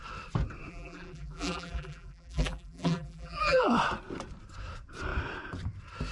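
Scattered knocks, thuds and clicks in a small boat, from the angler and his tackle while he fights a hooked fish. About three and a half seconds in comes one short exclamation, falling in pitch.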